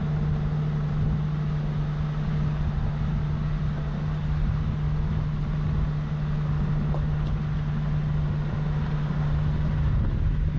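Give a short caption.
4x4 vehicle's engine running steadily on the move, a constant low drone over rumble.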